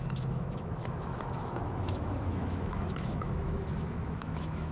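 Pickleball paddles hitting the plastic ball: sharp pops at irregular intervals from the rally and the neighbouring courts, over a steady low rumble.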